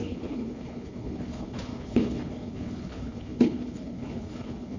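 Metal spatula stirring coconut-milk rendang gravy in a large wok, with two sharp clinks of the spatula against the pan about two and three and a half seconds in, over a steady low background hum.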